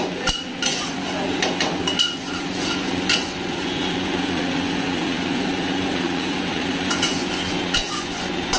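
Metal ladle stirring in a steel wok, scraping and knocking against the pan several times at irregular moments, over a steady mechanical hum in the kitchen.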